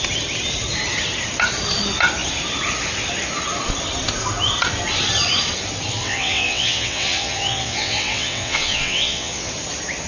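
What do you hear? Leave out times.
Heavy kitchen knife chopping fish on a wooden cutting board: sharp knocks at irregular intervals, some in quick pairs. Under them, a steady drone of insects and bird calls.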